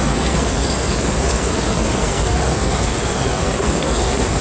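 Steady, unbroken high-pitched insect drone over a continuous even hiss of the flowing river.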